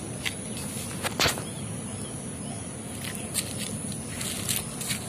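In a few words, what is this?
turtle shell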